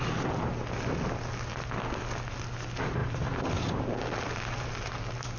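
Dry, crumbly blue powder with small clumps being scooped, squeezed and dropped by hand in a bowl: a soft crunching and pattering of falling powder, with a few sharp cracks as clumps break. A steady low hum runs underneath.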